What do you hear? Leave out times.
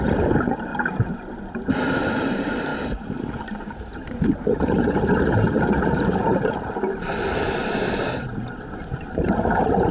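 Scuba diver breathing through a regulator underwater.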